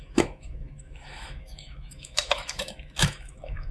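A few light clicks and crackles of a plastic water bottle being handled and opened, scattered through the quiet, with a small cluster about two and a half seconds in.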